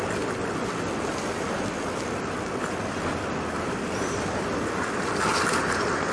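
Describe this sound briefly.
Steady rushing wind noise on the microphone of a phone carried on a moving bicycle, with a couple of light clicks.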